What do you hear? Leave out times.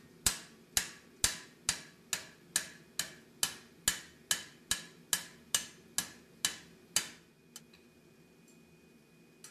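Hand hammer striking a red-hot steel bar held in a vise, bending it over the vise jaw: a few single blows.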